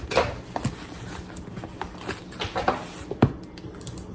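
Kitchen knife slitting the packing tape along the seam of a cardboard box: faint scraping with a few sharp taps of the blade on the cardboard, the clearest about three and a half seconds in.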